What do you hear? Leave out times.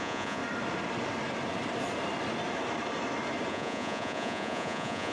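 Double-stack intermodal freight cars rolling past steadily, steel wheels running and clattering on the rails.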